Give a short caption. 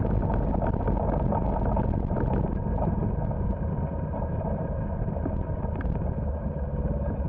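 Golf cart driving: its motor running steadily while the tyres crunch over a dirt and gravel road.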